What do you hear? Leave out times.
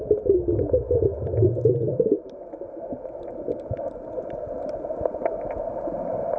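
Muffled underwater sound picked up by a camera in a waterproof housing: a steady drone.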